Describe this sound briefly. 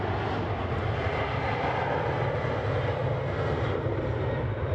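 Boeing 747-400's four jet engines at take-off thrust as the airliner accelerates down a wet runway.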